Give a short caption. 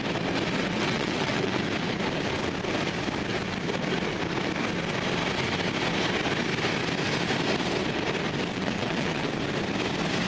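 A freight train's covered sliding-wall wagons rolling past close by at steady speed: a continuous, even noise of steel wheels running on the rails.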